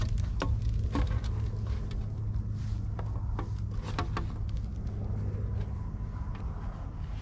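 Scattered clicks and knocks of a caught bass and gear being handled on a plastic kayak while the fish is measured, over a steady low rumble.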